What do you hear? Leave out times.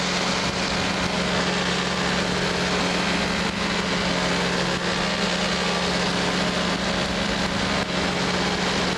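Powered parachute's engine and propeller running steadily in cruise flight, a constant drone with one strong low tone that does not change.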